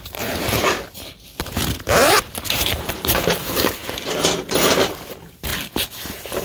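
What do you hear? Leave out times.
Zippers on a nylon hiking backpack being pulled open and shut by hand, over and over in irregular strokes, with fabric handling rustle between them.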